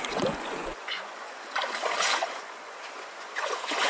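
Bare feet wading through a shallow, rocky creek: water splashing and swishing around the legs with each step, several times, over the steady rush of the flowing stream.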